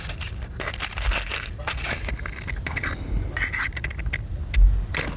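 Dry wood shavings and split kindling crackling and snapping as a match is struck and the fire catches, with a few louder snaps about four and a half seconds in.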